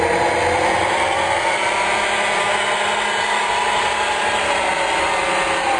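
Electric brushless motor and geared drivetrain of a model RC tractor running, a whirring whine that dips and rises in pitch as the speed changes.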